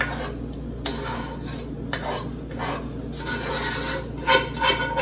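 Scraping and rasping as thick broccoli-and-cheese casserole mixture is worked out of a pot into an aluminium foil pan, with a few short knocks along the way.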